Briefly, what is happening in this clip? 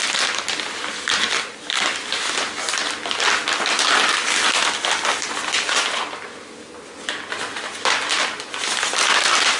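Plastic zipper bag crinkling and rustling as a water bottle is slid into it and the bag is handled.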